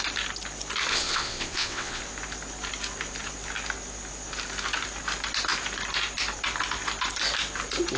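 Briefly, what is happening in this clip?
Computer keyboard typing: irregular, rapid key clicks as code is entered, over a low steady hum.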